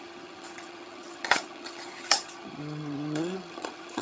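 Cardboard drone packaging being handled, with two sharp knocks about a second and a half and two seconds in as a small white box is set down on the table, then a short hummed "mm" from the man and a few light clicks as he reaches back into the box. A faint steady hum runs underneath.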